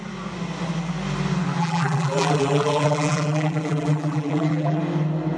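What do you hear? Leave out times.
Toyota Corolla Altis race cars' engines running hard through a corner.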